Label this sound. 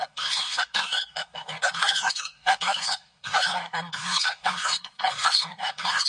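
goose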